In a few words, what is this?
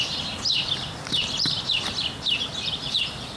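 chirping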